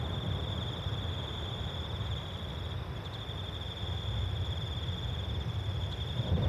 Of all my recordings at Whiritoa, this one reminds me the most of what it sounded like sitting on the deck of my friends beach house drinking a cool beer on a hot summers night..